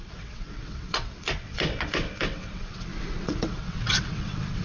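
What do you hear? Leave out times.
Sharp metallic clicks and taps as a KTM dirt-bike footpeg is taken off.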